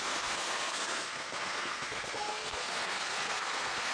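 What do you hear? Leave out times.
Skis sliding over snow: a steady scraping hiss that rises and falls a little as the skiers turn.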